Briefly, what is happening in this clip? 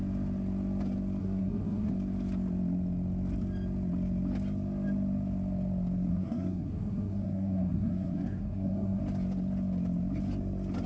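Side-by-side UTV engine running at low speed while crawling over a rocky trail.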